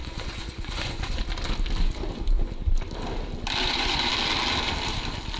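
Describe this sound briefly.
Large plastic pet-food bag being handled and opened by hand, crinkling and rustling in irregular bursts, with a few small knocks in between.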